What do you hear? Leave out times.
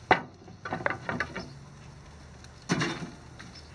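A handful of short knocks and clatters in small clusters, from a metal spoon and tongs working barbecue sauce onto chicken pieces on a charcoal grill's grate.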